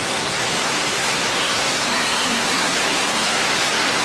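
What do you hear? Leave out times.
A loud, steady hiss of broad noise with no clear pitch.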